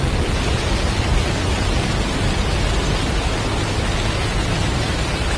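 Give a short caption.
Steady rain falling on a surface.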